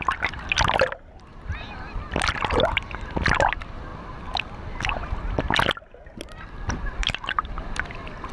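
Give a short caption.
Water splashing and sloshing against a waterproof action camera held at the surface of a pool, in sharp irregular splashes over a steady wash.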